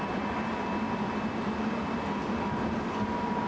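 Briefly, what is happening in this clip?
Running noise inside a Tobu 20050 series commuter train car at steady speed: a continuous rumble of wheels on rail, with a steady high whine that holds one pitch throughout.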